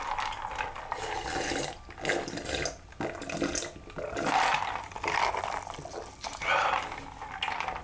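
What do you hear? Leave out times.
A person slurping liquid in a run of wet slurps with short breaks between them.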